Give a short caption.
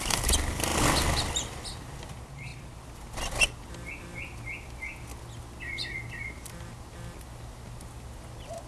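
Small birds at a hanging seed feeder: scattered short chirps and several brief bursts of wing flutter as they land and take off, with a few sharp clicks.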